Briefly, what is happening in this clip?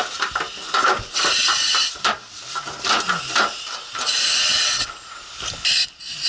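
Firefighter breathing through a breathing-apparatus mask.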